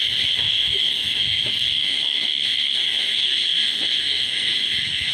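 Steady, high-pitched chorus of night insects such as crickets, running without a break.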